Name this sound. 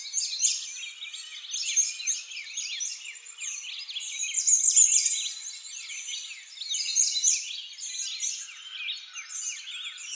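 birds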